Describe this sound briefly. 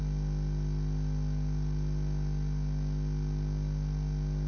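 Steady low electrical mains hum, a constant buzz with faint hiss above it and no change throughout.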